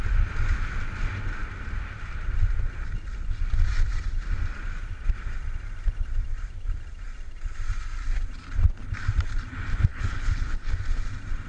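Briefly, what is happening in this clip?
Skis sliding and scraping over chopped-up, crusty snow on a downhill run, a continuous hiss, with wind rumbling on the camera microphone.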